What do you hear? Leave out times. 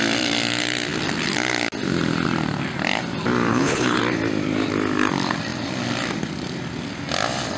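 Motocross bike engines revving hard on a dirt track, pitch repeatedly climbing and dropping as the bikes accelerate, shift and back off through the corners and jumps, with several bikes passing at once.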